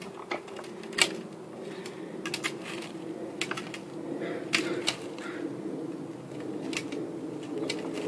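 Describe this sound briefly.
Irregular light clicks and knocks from a child's plastic tricycle as it is shuffled about on a concrete patio, a few of them sharper than the rest.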